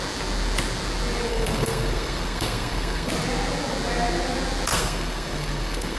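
Computer keyboard keystrokes typing a few characters: about eight separate sharp clicks at irregular intervals, over a faint steady hum.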